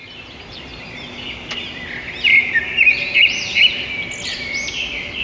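Several birds chirping and twittering in quick, overlapping calls, fading in from silence at the start and loudest in the middle.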